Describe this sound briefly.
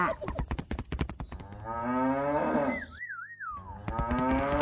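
Cattle mooing.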